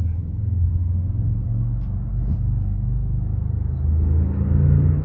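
A motor vehicle engine running with a steady low rumble, growing a little louder about four seconds in.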